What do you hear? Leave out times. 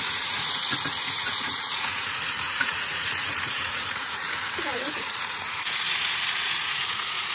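Sliced potatoes frying in hot oil in a wok with a steady sizzle.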